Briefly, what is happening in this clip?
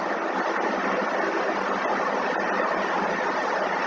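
Steady, even hiss-like noise with a faint high tone running through it, like a fan or background hum.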